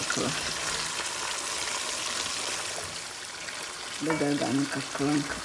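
Chicken drumsticks sizzling in oil and their juices in a pot, a steady hiss, while a spatula stirs and turns them. A person's voice is heard briefly about three and a half seconds in.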